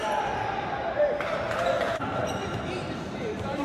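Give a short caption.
Sounds of an indoor basketball game: a ball bouncing on the court and voices of players and spectators, echoing in a large gym hall.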